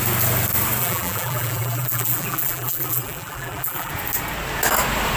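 Clicks, scraping and small metallic rattles of the old aluminum coil winding being worked loose and pulled out of an electric fan motor, with one sharper clatter near the end. A low hum runs under the first half.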